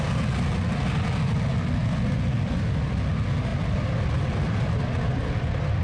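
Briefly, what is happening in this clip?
Single-engine F-16 fighter taking off in afterburner: loud, continuous jet noise through the takeoff roll and climb-out.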